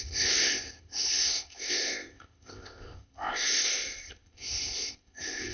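A person breathing close to the microphone in short, irregular puffs of air, about one a second.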